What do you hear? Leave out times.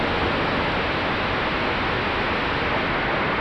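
Steady loud rush of wind over a camera riding on a flying radio-controlled P-51 model airplane, with a faint steady motor or propeller tone underneath.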